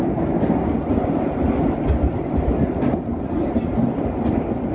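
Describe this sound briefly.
Vintage subway train running through an underground station, heard from on board: a steady rumble of wheels on rails with a few clicks over the rail joints.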